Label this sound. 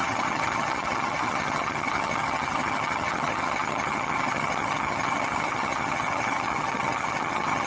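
engine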